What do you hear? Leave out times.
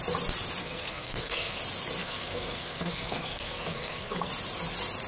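Chopped onion sizzling in hot ghee in a non-stick pot, stirred with a spatula, with a steady frying hiss and a few light taps of the spatula against the pan.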